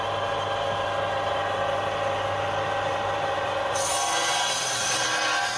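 Bench-mounted circular saw running with a steady motor hum and blade whine. About three and a half seconds in, the blade starts cutting a block of wood, and the sound turns louder and harsher, with a high-pitched rasp.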